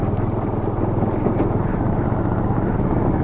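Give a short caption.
Bajaj Dominar 400's single-cylinder engine running steadily while the motorcycle rides over a rough, rocky dirt track, heard from a camera mounted on the bike.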